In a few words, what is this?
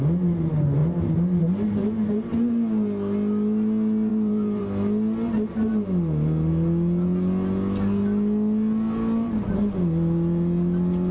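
car engine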